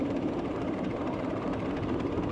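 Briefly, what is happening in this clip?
A 7.5-inch gauge miniature train running along the track, heard from aboard: a loud, steady, rhythmic mechanical clatter from the moving train, unbroken throughout.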